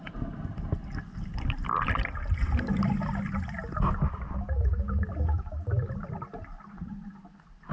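Underwater sound picked up by a camera in its waterproof housing: a low, muffled rumble with scattered small clicks and knocks as the diver moves through the water, louder about two seconds in, and a couple of sharper knocks near the end.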